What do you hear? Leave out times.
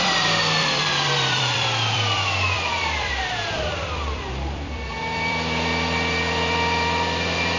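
Turbocharged 4G63 four-cylinder of a Mitsubishi Lancer Evolution 8 on an all-wheel-drive chassis dyno.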